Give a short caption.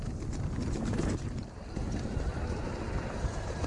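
Wind buffeting the microphone during a fast e-bike ride down a woodland dirt trail, with a deep rumble of knobbly tyres over leaf litter and roots and frequent small knocks and rattles from the bike over bumps.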